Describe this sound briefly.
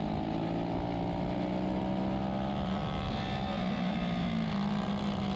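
Winged outlaw dirt kart's engine heard from onboard at racing speed.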